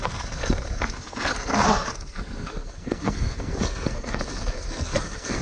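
Mountain bike descending a rocky dirt trail at speed: tyres crunching over dirt and stones, with a steady run of knocks and rattles as the bike hits rocks, the loudest cluster about one and a half seconds in.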